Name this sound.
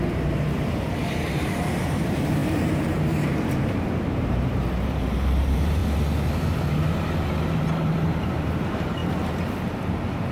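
traffic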